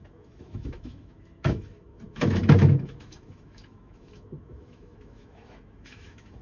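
Knocks and a clatter of things being handled on storeroom shelves: a sharp knock about one and a half seconds in, then a louder rattling clatter just after, with a few small clicks later.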